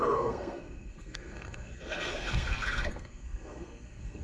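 Spinning fishing reel being cranked in two short spells, a raspy winding noise, the second and louder about two seconds in, as a hooked fish is played in on the line.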